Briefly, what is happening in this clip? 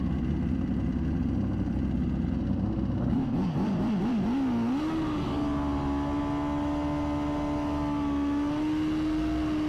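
Turbocharged Suzuki GSX-R1000 drag bike's inline-four engine running.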